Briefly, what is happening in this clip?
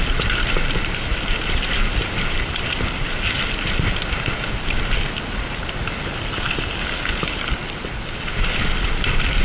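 Mountain bike riding down dirt singletrack: tyres rolling over dirt and leaves, the bike rattling.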